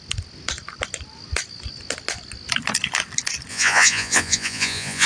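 Wood campfire crackling, with irregular sharp snaps and pops.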